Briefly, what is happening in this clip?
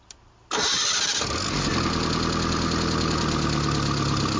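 A few faint knocks and footsteps.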